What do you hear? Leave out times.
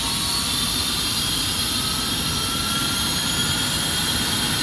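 Air ambulance helicopter, an Airbus EC135 type, starting up on the ground.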